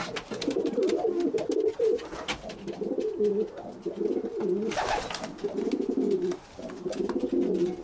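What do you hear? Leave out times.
Caged pigeons cooing constantly in overlapping low phrases, with a few short bursts of wing flapping.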